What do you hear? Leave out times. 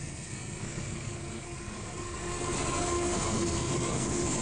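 A passenger train passing close at speed.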